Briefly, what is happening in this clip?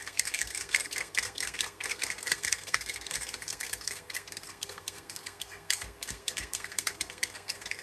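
Small plastic stirrer scraping and clicking rapidly against the inside of a small plastic cup, mixing Konapun powder and water into a thick red candy pizza sauce. A faint steady hum sits underneath.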